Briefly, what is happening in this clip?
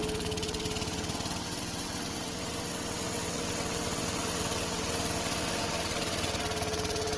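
Micromec mini rice combine harvester running steadily while harvesting, a loud even engine hum with a constant whine over it.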